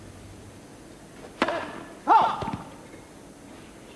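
A tennis serve struck with a sharp crack about one and a half seconds in, followed under a second later by a loud shouted line call from a line judge, the loudest sound, calling the serve out as a fault.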